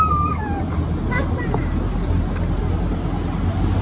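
A brief high-pitched whine, held and then falling away under a second in, over a steady low background hum.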